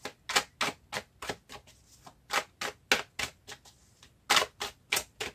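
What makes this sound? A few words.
playing cards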